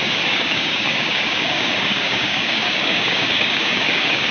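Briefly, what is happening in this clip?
Steady, unbroken rush of water: heavy rain together with a rain-swollen stream cascading down over rocks.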